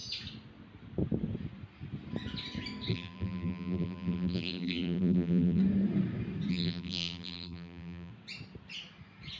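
Small birds chirping in short repeated bursts, coming more often toward the end, over a low rumble that swells to its loudest about halfway through and then fades.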